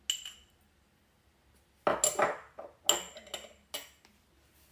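A metal spoon and a small glass bowl clinking: one light ringing clink about a third of a second in, then a cluster of louder knocks and clinks between about two and four seconds in as the bowl and spoon are set down on the countertop.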